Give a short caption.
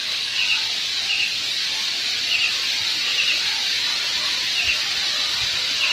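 Night insect chorus of crickets: a steady high trill.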